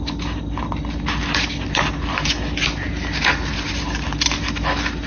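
A paperback picture book's pages being handled and turned: a string of light, sharp paper clicks and rustles.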